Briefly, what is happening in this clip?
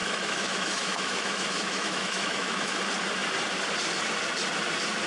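Steady background hiss with a low, engine-like hum and a few faint clicks.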